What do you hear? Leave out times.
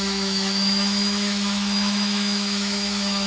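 Milwaukee random orbital sander starting up and running steadily while sanding filler off a wooden newel post.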